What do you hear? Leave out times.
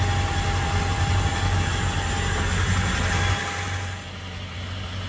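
Truck engine idling steadily, a low even hum.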